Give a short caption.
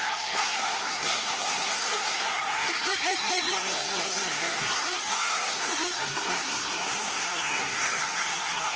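Several 1/8-scale nitro off-road RC buggies racing together, their small glow engines revving up and down in many overlapping, constantly wavering pitches.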